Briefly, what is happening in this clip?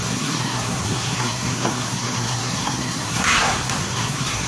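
Wooden spatula stirring and scraping sliced bottle gourd (opo) sautéing in a metal pan.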